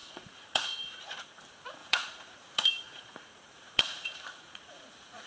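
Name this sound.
bamboo chopping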